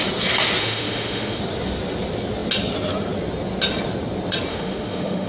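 Metal spatula stirring thin fish curry in a kadai, clinking sharply against the pan four times, over a steady faint hiss.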